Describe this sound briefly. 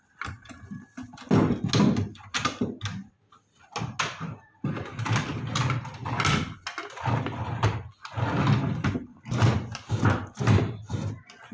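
Wooden cupboard drawer slid in and out over and over on its bottom-mounted roller runners, a string of short rolling rumbles and knocks as it travels and closes. It runs smoothly on a reused roller slider just fitted in place of a missing one.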